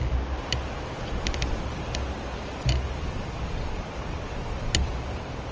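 Scattered sharp clicks at irregular intervals, about eight in all, with a quick run of three about a second in, over a faint low rumble.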